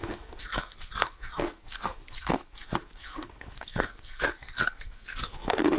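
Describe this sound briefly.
A person biting and chewing hard chunks of ice close to a clip-on microphone: a rapid, continuous run of sharp cracks and crunches.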